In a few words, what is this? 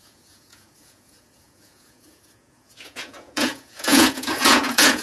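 sheet steel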